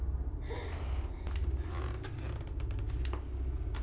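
A low steady drone under a sick woman's heavy, gasping breaths, with a few light clicks and creaks about one and a half and three seconds in.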